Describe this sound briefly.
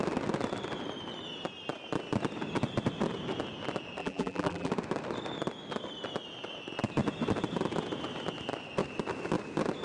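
Mascletà firework barrage: a dense, rapid run of firecracker and salute-shell bangs.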